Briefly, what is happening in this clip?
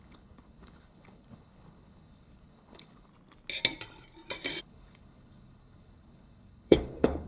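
Stainless knife and fork clinking and scraping on a ceramic plate.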